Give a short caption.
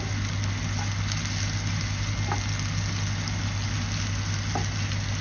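Sliced white onion, garlic and ginger sizzling in hot oil in a nonstick frying pan while a wooden spatula stirs them, with a few light taps of the spatula against the pan. A steady low hum runs underneath.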